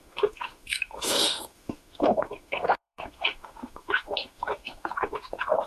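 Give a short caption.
Close-miked mouth sounds of eating a giant raw oyster: wet slurping and sucking as the oyster is drawn off the shell, with many short chewing smacks.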